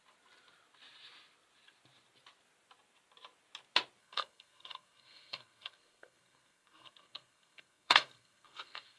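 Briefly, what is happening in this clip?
Plastic casing of a Packard Bell EasyNote TJ75 laptop clicking and snapping as it is pried and handled apart, with irregular taps and rattles.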